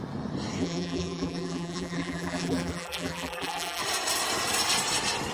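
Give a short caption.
Small gas turbine of a BVM Ultra Bandit RC jet flying past.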